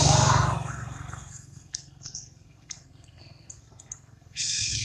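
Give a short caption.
Short, high-pitched animal chirps and calls.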